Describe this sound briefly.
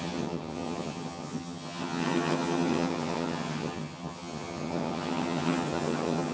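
Small waves washing in and drawing back over a shore of small white pebbles.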